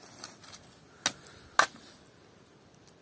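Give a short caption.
Food-preparation handling sounds.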